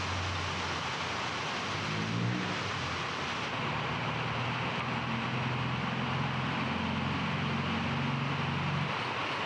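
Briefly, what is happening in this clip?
Toyota Vios car engine running.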